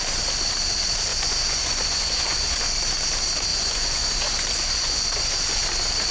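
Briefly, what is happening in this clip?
Rainforest insect chorus: a steady, high-pitched buzzing of insects with a few faint ticks.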